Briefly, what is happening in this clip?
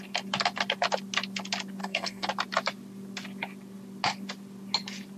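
Computer keyboard typing.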